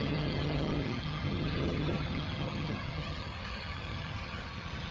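A JCB's diesel engine running steadily as it pushes through floodwater. An irregular low rumble covers it for the first three seconds, then eases.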